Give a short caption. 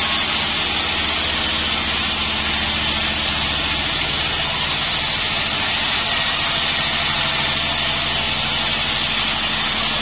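A band sawmill runs steadily while its blade rips lengthwise through a joar wood log, cutting it into beams.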